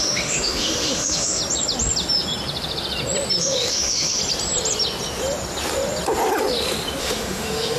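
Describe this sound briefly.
Songbirds chirping and trilling in repeated short phrases.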